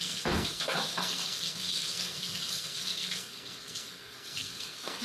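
Kitchen tap running in a steady hiss, with a few sharp knocks of kitchenware about half a second in.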